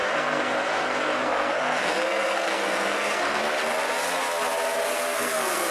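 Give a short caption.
Supercharged V8 of a Top Doorslammer Corvette drag car at full throttle down the quarter mile. The engine note climbs.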